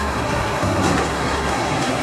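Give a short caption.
Outdoor background noise: a steady low rumble under a faint even hiss.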